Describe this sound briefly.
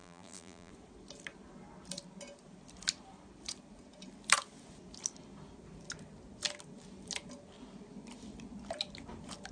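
Slime being pressed and squished by hand.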